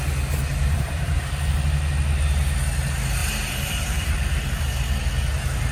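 Steady low rumble with no distinct event.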